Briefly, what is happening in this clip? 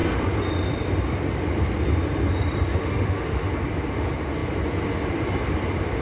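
Southeastern Class 465 Networker electric train pulling out of the platform.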